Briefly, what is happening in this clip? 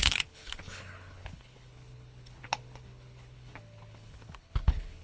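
Fast typing on a Koorui MK082 mechanical keyboard.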